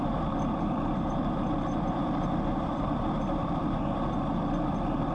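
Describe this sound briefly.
Yamaha MT-01 motorcycle's V-twin engine running steadily at a cruise of about 55 km/h, with wind rushing over the microphone.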